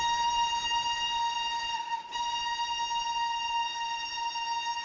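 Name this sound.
steam whistle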